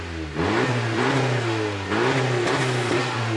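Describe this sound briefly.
Exhaust of a 2021 Honda Civic Sport hatchback's 1.5-litre turbo four-cylinder with the muffler deleted: a cold start.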